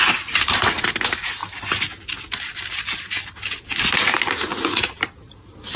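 Thin newsprint-style paper rustling and crinkling as a magazine booklet's pages are handled and a folded poster page is opened out, with sharp crackles and a short lull near the end.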